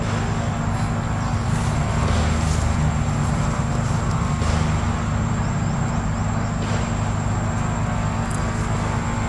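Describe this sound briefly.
Steady low motor drone, unchanging, with a thin constant high whine above it and a few faint chirps.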